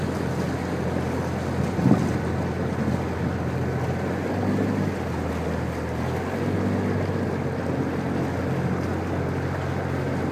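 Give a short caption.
Motor of an open canal tour boat running steadily, with water rushing and splashing along the hull.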